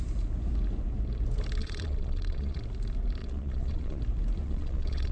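2018 Nissan Frontier Pro-4X's V6 and tyres making a steady low rumble as the truck crawls over a rough dirt trail, with three short higher-pitched rattles or squeaks.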